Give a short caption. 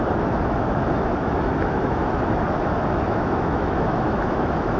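Water of the Bow River rushing over its falls and rapids: a steady, unbroken rushing noise.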